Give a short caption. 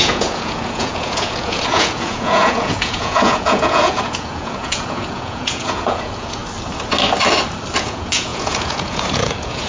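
Gloved hands handling a motorcycle's brake fluid reservoir and its bent mounting bracket at the handlebar: quiet, scattered small clicks and taps of parts, with light rustling of gloves and sleeve.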